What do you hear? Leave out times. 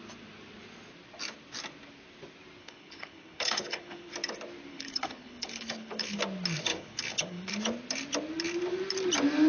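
Ratchet clicking in irregular runs while it turns the screw of a ball joint press, pressing a new upper ball joint into a Dodge Ram 3500's front steering knuckle. Under the clicks a pitched drone slides down.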